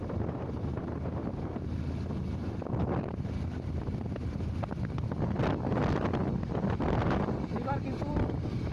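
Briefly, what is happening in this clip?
A vehicle's engine running steadily as it drives along, a low drone, with wind rushing and buffeting over the microphone.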